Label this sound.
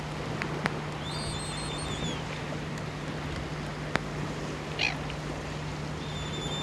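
tern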